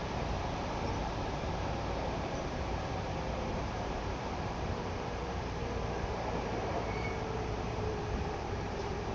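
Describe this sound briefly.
Chichibu Railway electric train running, heard from inside the carriage: a steady rumble of wheels and running gear, with a whine that slowly falls in pitch as the train slows.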